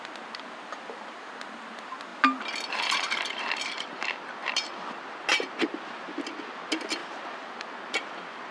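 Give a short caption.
Wood campfire crackling over a steady hiss.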